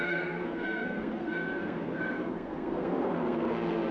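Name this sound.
ship alarm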